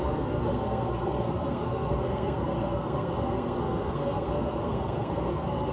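A steady low rumbling hum that holds an even level throughout, with no distinct strokes or changes.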